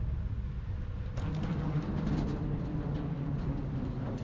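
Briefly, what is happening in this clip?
A motor vehicle running with a steady low rumble.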